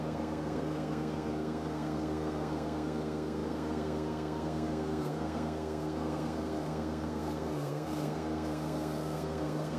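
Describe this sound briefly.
Mini skid steer's engine running steadily while the machine carries a full firewood tote.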